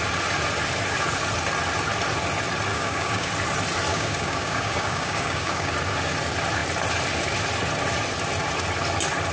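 Chicken frying in a pan with a steady sizzle, with a light click about six and a half seconds in and a few sharp clicks at the very end.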